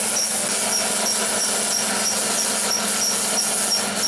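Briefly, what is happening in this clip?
Toothpick-sharpening machine running steadily: a constant motor hum under a dense grinding hiss.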